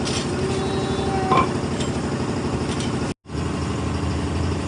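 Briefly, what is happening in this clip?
A small engine or motor running steadily.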